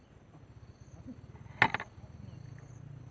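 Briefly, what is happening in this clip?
Insects chirping steadily in a repeating high-pitched chorus.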